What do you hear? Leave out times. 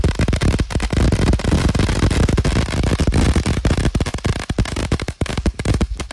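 Brothers 'Extra Zesty' firework fountain spraying a very, very loud crackling shower: a continuous dense rush of rapid crackles and pops from its crackling stars.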